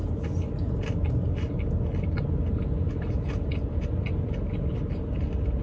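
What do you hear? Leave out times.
A person chewing a mouthful of fried chicken biscuit: soft, irregular little clicks and smacks of the mouth, over a steady low hum.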